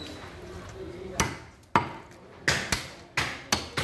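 Large butcher's knife chopping beef on a wooden chopping block: a run of about seven sharp chops starting about one and a half seconds in, coming quicker toward the end.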